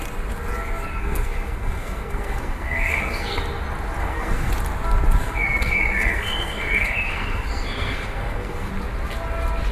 schönfeldstraße, Munich 德國 - Bells and birdsong
walking in the Street, Bells and birdsong
Munich, Germany, 11 May